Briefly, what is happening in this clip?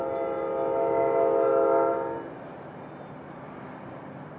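Approaching commuter train's air horn sounding a chord of several tones.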